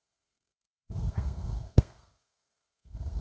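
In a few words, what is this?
breathing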